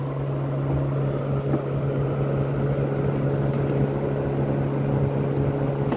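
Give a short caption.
Steady mechanical hum throughout.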